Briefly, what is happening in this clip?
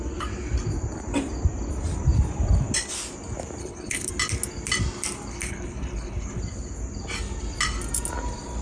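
Crickets chirping steadily at night.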